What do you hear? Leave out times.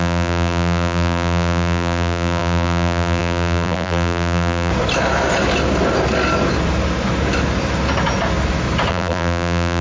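Water well drilling rig's engine running steadily, with scattered metallic clanks and knocks of drill pipe being handled.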